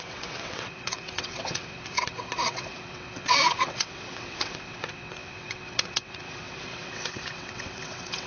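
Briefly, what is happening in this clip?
Hands opening a wine bottle with a corkscrew and handling a wine glass on a wooden camp table: scattered sharp clicks, taps and knocks over a faint steady hum.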